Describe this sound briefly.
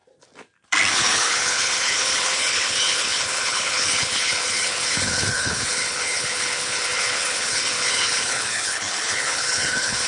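Angle grinder cleaning rust off the steel of a square tube.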